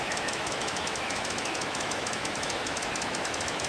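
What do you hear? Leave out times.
Forest ambience: scattered short chirps of several birds over a fine, steady high buzz of insects.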